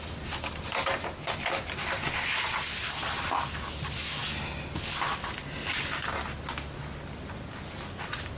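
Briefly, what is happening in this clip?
Rustling and crinkling of a diamond painting canvas and its paper release sheet as they are folded over and pressed flat by hand, with scattered sharp crackles.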